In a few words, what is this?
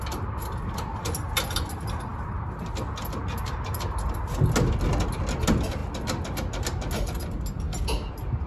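ignition lock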